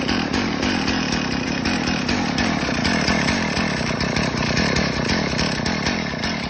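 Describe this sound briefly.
A 1991 Husqvarna 2101 XP chainsaw's two-stroke engine.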